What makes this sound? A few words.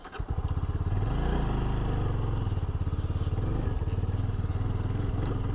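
motorcycle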